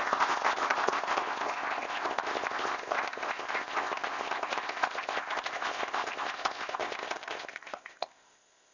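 Audience applauding: a dense patter of many hands clapping that thins out to a few last claps about eight seconds in.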